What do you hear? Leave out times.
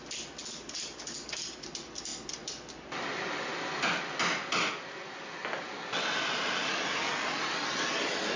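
Hammer peening the heated pin tips of a #60 roller-chain link.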